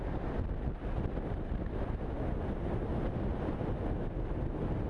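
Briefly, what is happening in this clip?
Steady wind rush on the microphone of a helmet-mounted camera while riding a Kymco Venox 250 cruiser motorcycle at road speed, its V-twin engine running under the noise.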